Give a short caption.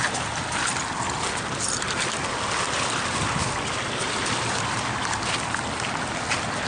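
Small bay waves washing onto a shelly beach, with wind on the microphone and footsteps crunching on shells and gravel.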